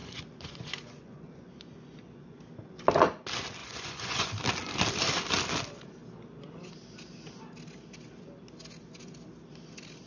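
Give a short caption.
Kitchen knife peeling a potato.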